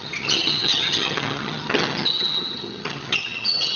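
Basketball game on a gym court: the ball bouncing on the floor in sharp repeated knocks, with short high squeaks from sneakers and voices in the hall.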